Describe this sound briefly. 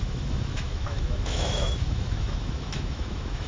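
Wind buffeting the microphone and water rushing along the hull of a sailing catamaran under sail.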